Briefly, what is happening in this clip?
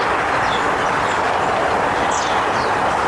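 Steady trickle of shallow running water.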